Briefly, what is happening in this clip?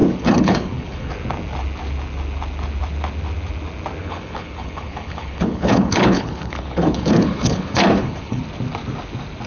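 Lop-eared rabbit biting and crunching a raw carrot in short bursts of quick crisp bites.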